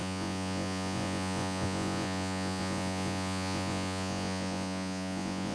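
Small engine running steadily and close up, with one short knock about one and a half seconds in.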